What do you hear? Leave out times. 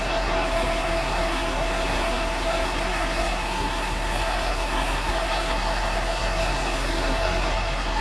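International 4700 bucket truck running steadily, a low engine rumble with a steady whine over it.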